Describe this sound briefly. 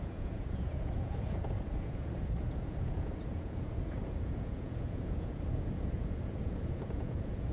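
Steady low wind rumble on the microphone over open water.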